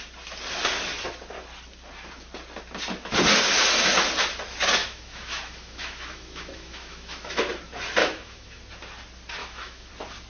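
Heavy cardboard box holding a benchtop planer handled and set down on a plywood tabletop: a deep thump and a scrape about three seconds in, then a few lighter knocks against the box and table.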